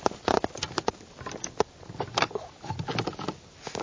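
Scattered light clicks and small knocks of fishing gear being handled and moved about in a kayak's rear storage.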